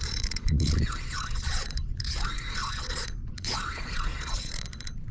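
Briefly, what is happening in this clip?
Spinning fishing reel worked against a hooked jack crevalle, its gears ratcheting and clicking with short pauses.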